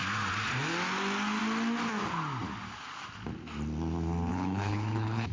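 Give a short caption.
Rally cars driven hard one after another: engines revving up and falling back through the corners with gear changes, the sound jumping abruptly from one car to the next, with tyres squealing at times.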